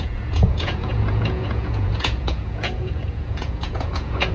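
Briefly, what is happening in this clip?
Electric guitar picked very softly.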